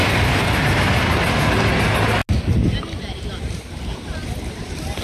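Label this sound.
wind noise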